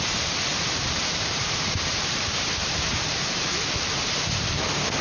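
Small waterfall: water running steadily over a rock face into a shallow pool, an even rushing hiss, with a brief low thump about one and a half seconds in.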